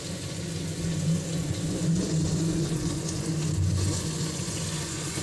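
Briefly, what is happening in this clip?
Spatula stirring and scraping a masala frying in oil in a kadai, sizzling, with frequent small clicks of metal on the pan. The sound comes in several short clips with abrupt cuts between them.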